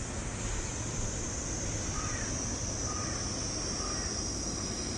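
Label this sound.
crow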